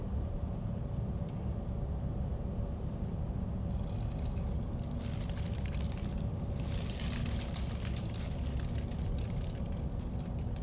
Quartier du Biéreau, Ottignies-Louvain-la-Neuve, Belgique - The sacred stone
In 1968, french speaking students were fired from the Leuven university, a dutch speaking university. Problems were so important, the autorities made a completely new city, called "The New Leuven", which is said in french Louvain-La-Neuve. Today, it's an enormous french speaking university and quite big city ; you can see it with the Google Map, it's huge ! During this difficult perdiod, students stole one cobblestone in Leuven and put it in concrete, here in Louvain-La-Neuve, as we are here in the very first place built in the city. It's a symbol, the old stone from Leuven for a new city in Louvain-La-Neuve. This stone is traditionnaly called the Sacred Stone. As I cover as much as I can the Louvain-La-Neuve city in an aporee sound map, it was important for me to speak about this lonely stone. Today exceptionnaly, wind was blowing in vortex, leading dead leaves. In other times, this place called Sainte-Barbe, is extraordinary quiet. So, here is my sound of the Sacred Stone.
Ottignies-Louvain-la-Neuve, Belgium, 10 September 2016